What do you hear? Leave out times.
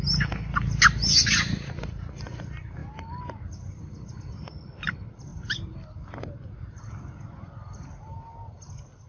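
Birds chirping.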